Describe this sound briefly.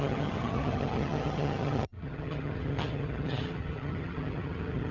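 Steady rumbling noise inside a passenger train carriage.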